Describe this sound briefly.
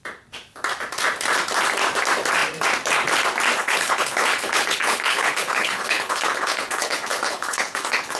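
Small audience applauding.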